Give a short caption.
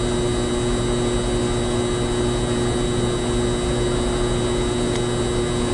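A steady electrical hum with hiss, holding several constant tones without change.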